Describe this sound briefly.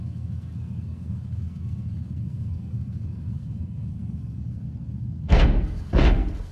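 A steady low hum of room tone.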